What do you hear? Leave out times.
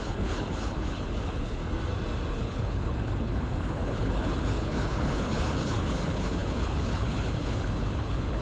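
Freight train of autorack cars rolling past: a loud, steady rumble of steel wheels on the rails.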